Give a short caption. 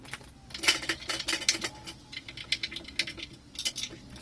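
Irregular knocks and clatter as kitchen drawers and fronts are handled and fitted.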